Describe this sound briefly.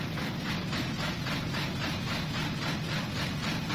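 Namak para dough-cutting machine running.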